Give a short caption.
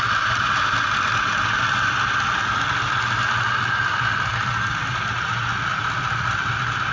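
Small 12 V electric motor running a homemade magnet crankshaft machine with a steady high whine over a low hum.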